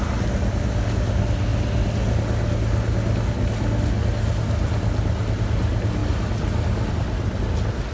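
Boat engine running at a steady low drone, heard from aboard a motorboat on the harbour water.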